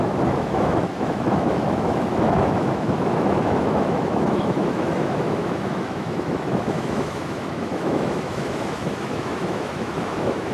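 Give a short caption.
The four turbofan engines of a Boeing C-17A Globemaster III in flight overhead: a steady rushing jet noise with no distinct tones, swelling and easing slightly.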